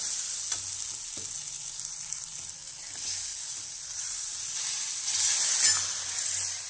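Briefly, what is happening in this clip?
Steel ladle stirring cooked urad dal through green masala frying in oil in a metal pan, with a steady sizzle and a few knocks of the ladle on the pan.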